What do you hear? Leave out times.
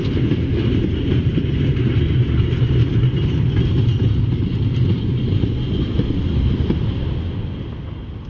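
Steam-hauled heritage train passing close by.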